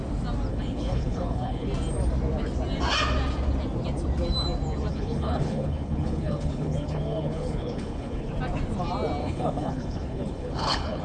Botanicka zahrada, glasshouse
interieur of the glass house of the botanical garden and the buffet nearby